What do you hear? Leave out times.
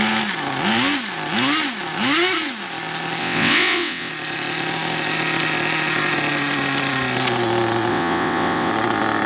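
Nitro RC car's small two-stroke glow engine running on the bench.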